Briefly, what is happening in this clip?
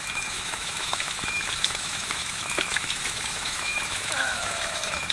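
Chicken pieces sizzling in hot oil in a steel pot, a steady crackling hiss, with light clicks and scrapes of a wooden spatula turning the pieces.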